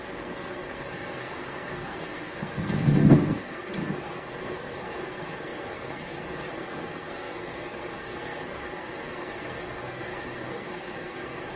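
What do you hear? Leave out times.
Steady machine hum.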